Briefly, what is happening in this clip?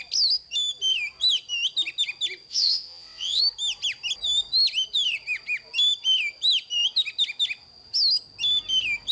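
Oriental magpie-robin singing: a fast, varied run of clear whistles and chirps with short pauses between phrases, over a steady high-pitched whine.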